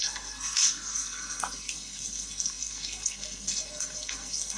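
Garlic, onion and tomato sautéing in hot oil in a frying pan, sizzling with scattered crackles and a sharper click about a second in, as a wooden spatula stirs them.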